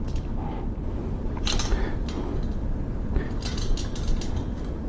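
Small thin kit wrench turning a nut on a chrome-plated metal dish rack frame: a few faint, scattered metal clicks and scrapes as the wrench works the nut.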